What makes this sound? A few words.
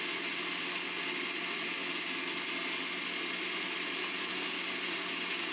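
mixer grinder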